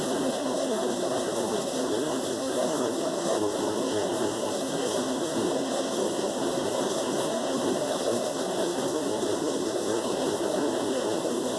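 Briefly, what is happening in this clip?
30-foot Valmetal silo unloader running steadily on the silage inside a concrete silo. It makes a loud, even machine hum with several steady tones and no change throughout.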